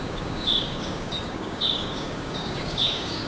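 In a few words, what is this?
bird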